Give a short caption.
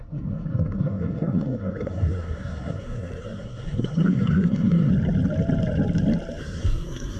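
Diver breathing underwater.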